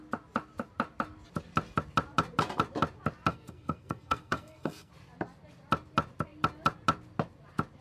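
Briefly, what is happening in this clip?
Cleaver mincing garlic on a thick round wooden chopping block.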